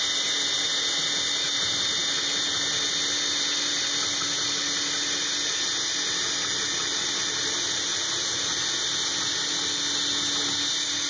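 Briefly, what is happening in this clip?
Cordless drill running steadily as its diamond-tip bit grinds into a bone china teacup, a high-pitched squeal over the motor's whine.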